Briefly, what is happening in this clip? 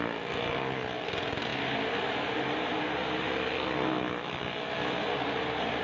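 Motorcycle engine revving up and down repeatedly in a well-of-death stunt drum, as the machine gets up on the wall.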